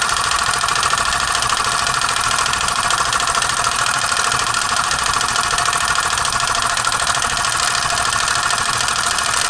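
Film projector running: a fast, even mechanical clatter with hiss, mostly high-pitched, unchanged across the shot change.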